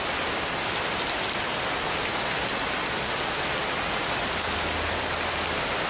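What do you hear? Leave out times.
Steady, even hiss of falling water.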